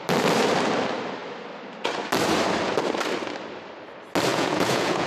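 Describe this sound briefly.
Aerial fireworks shells bursting high overhead in rapid volleys of sharp bangs.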